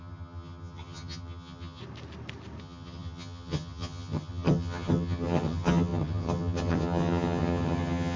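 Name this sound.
car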